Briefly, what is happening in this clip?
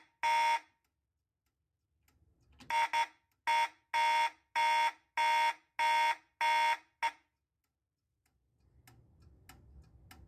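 Fire alarm horn sounding in march-time pulses, its blasts switched on and off by the Simplex 2001 panel's relays.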